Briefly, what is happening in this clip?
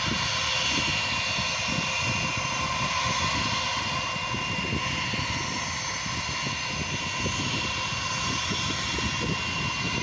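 Jet airliner engines running at an airport: one jet taking off and another taxiing. They make a steady noise with a thin high whine over an uneven low rumble.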